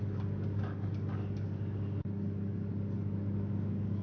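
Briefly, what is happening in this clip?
Steady low mechanical hum of commercial kitchen machinery.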